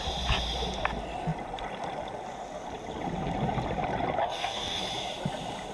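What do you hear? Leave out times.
Scuba diver breathing through a regulator underwater: a short hiss on each inhalation.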